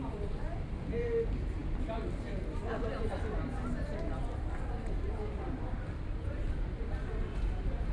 NTU Hospital Station, Taipei City - At the metro stations
At the metro stations., People waiting and traveling walking, (Sound and Taiwan -Taiwan SoundMap project/SoundMap20121129-10), Binaural recordings, Sony PCM D50 + Soundman OKM II
29 November 2012, 13:04